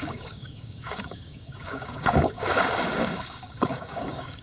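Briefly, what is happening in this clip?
Oars of a small wooden rowboat being pulled through calm lake water.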